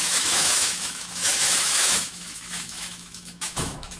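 Clear plastic packaging bag crinkling and rustling as it is pulled open and a garment is taken out. Loudest in the first two seconds, then dropping to a few soft rustles and clicks.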